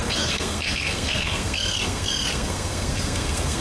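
Birds calling faintly: a quick run of short arched calls, several a second, over the first two and a half seconds, then fainter and sparser.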